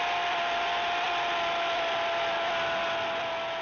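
Stadium crowd roaring after a home goal, with one long, steady, unwavering note held above the roar.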